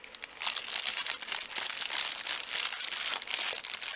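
Thin clear plastic bags crinkling as hands handle and work open small packets. An irregular crackle that starts about half a second in.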